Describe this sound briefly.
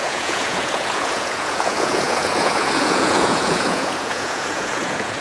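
Small waves washing against a rocky seashore.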